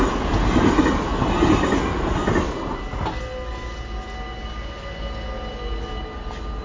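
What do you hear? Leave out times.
Level crossing warning bells ringing steadily while an NS yellow and blue double-deck electric passenger train passes at speed.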